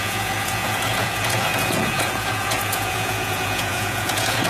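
Vehicle engine idling with a steady hum, with two sharp knocks, one about two seconds in and one near the end.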